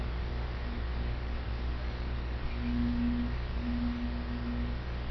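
Steady mains hum and hiss from the recording microphone, with a faint low tone heard twice near the middle.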